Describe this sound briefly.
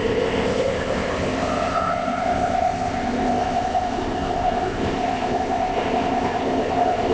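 Yokohama Municipal Subway 3000A-series electric train pulling away from the platform: the inverter motor whine rises through several stepped tones as it gathers speed, over the rumble of the cars rolling past on the rails.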